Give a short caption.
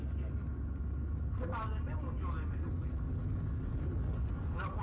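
A voice speaking in short phrases with pauses between them, over a loud, steady low rumble.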